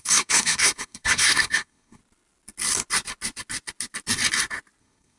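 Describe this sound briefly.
Kitchen knife dicing green bell pepper on a plastic cutting board.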